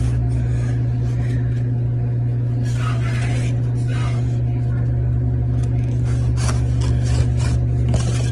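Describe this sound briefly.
Soft rubbing and rustling of hands folding and pressing a tortilla on a paper plate, a few faint scuffs spread through, over a steady low hum.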